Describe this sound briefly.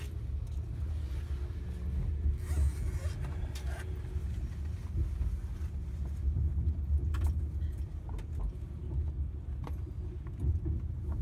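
Class 390 Pendolino electric train running, heard from inside the carriage: a steady low rumble with scattered clicks and knocks from the running gear and the car body.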